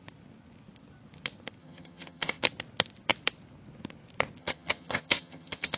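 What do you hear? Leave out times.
Open fire crackling with irregular sharp pops over a low, steady rush of flame.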